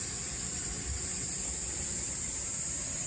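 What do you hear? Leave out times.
Outdoor ambience at a pond bank.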